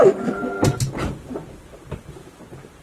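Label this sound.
man's voice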